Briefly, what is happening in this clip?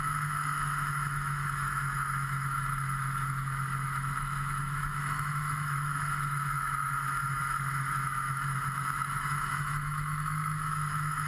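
Vehicle engine running at a steady cruising speed, with constant wind noise over the camera.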